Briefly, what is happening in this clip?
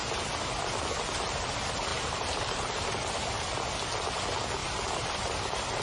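Steady rainfall: an even, unbroken patter of many drops with no breaks or changes.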